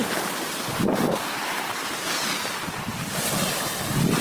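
Wind buffeting the phone's microphone over a steady hiss of skis sliding on snow. A short, loud shout falls in pitch right at the start, and a brief noisy burst comes about a second in.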